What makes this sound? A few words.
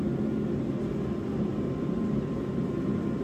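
forge burner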